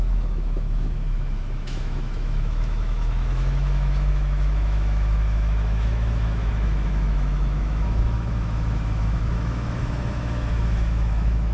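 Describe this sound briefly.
Ford Ranger Raptor's 2.0-litre bi-turbo diesel four-cylinder running at low revs as the truck crawls over a rough dirt trail, its pitch rising and falling with the throttle. There are a couple of sharp knocks.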